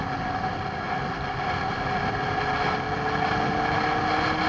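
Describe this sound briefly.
Motorcycle engine running on the move, its pitch climbing slowly and dropping back at each gear change, with wind and road noise that grows louder as speed rises.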